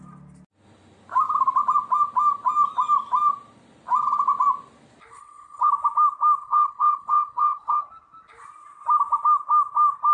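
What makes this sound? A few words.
zebra dove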